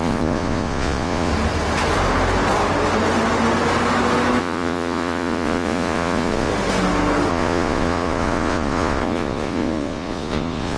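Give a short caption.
Liebherr 946 excavator working under load: its engine and hydraulic tones rise and fall with the digging, and knocks and cracks of demolition debris breaking come through at intervals.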